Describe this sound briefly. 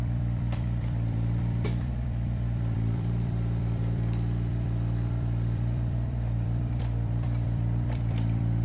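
Yanmar ViO17 mini excavator's three-cylinder diesel running steadily, with occasional sharp clicks.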